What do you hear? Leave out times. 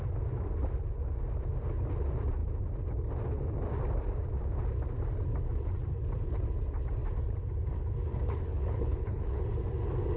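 Road traffic passing a stopped bicycle at an intersection.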